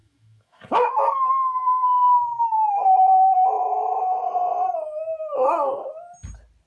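Cocker spaniel howling: one long howl starting about half a second in, slowly falling in pitch and wavering near the end. It is a crying howl of a dog left behind when a family member stepped out.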